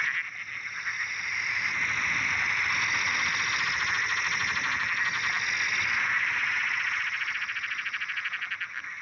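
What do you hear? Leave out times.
A dense chorus of frogs calling, a steady mass of rapid pulsed trills.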